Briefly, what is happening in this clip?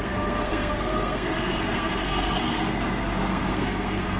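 Steady electrical hum of running workshop machinery. There is a single sharp click late on.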